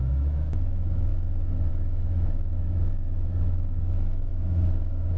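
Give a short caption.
A small motorboat's engine running steadily underway, heard from inside the pilothouse, with a low, steady note.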